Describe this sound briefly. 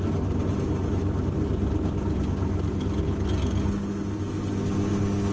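Pillar drill motor running with a steady hum as a reamer cuts a 9 mm bore into a Zenith 30IZ carburettor body for a bronze throttle-shaft bushing.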